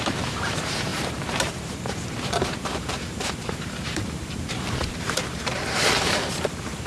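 Nylon tent fabric rustling as a dome tent is pitched, with a few sharp clicks as the frame and poles are handled, and a longer rustle near the end.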